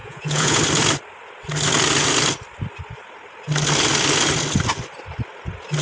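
Sewing machine running in four short spurts of about a second each, with brief pauses between, as a seam is stitched through two layers of fabric.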